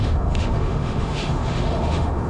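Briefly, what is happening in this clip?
Water sloshing and lapping against a small inflatable boat, over a steady low rumble, with scattered light knocks and clicks.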